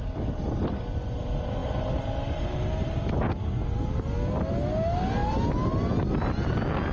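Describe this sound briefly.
Electric go-kart with two Castle 2028 800kv brushless motors accelerating hard.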